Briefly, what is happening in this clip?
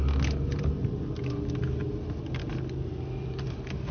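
Hands pressing, tapping and knocking on a Mercedes-Benz CLS550's door trim, wood panels and switchgear, making many short sharp clicks and taps as the trim is checked for creaks and rattles. A steady low hum runs underneath.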